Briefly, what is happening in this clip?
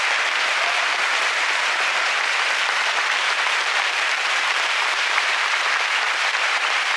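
Large theatre audience applauding, a dense, even clapping that holds steady throughout.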